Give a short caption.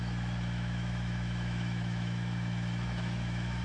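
Kubota BX2670 sub-compact tractor's three-cylinder diesel engine running steadily, with a constant low hum.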